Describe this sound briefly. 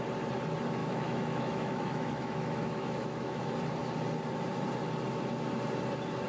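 Light aircraft engine and propeller running steadily, heard loud from inside the cockpit.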